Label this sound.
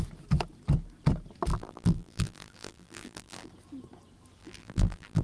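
mortar and pestle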